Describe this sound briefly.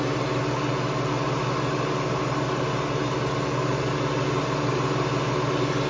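Speedaire refrigerated compressed air dryer running with a steady electric hum.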